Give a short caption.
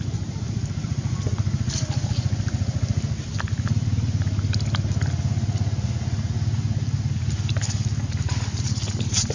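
A steady low hum throughout, with small sharp clicks and crackles scattered over it.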